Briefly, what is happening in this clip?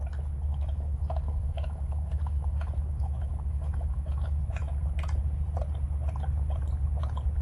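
A German Shepherd lapping milk from a stainless steel bowl: quick, irregular wet laps and tongue clicks against the bowl, over a steady low rumble.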